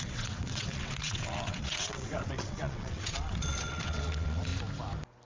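Open-air market background: distant voices over a low rumble of wind on the microphone, with scattered clicks. About five seconds in, it cuts off abruptly to a faint low hum.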